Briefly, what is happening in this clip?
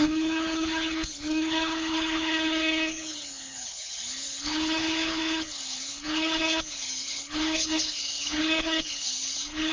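Dremel rotary tool whining at high speed as it cuts through an aluminium soda can.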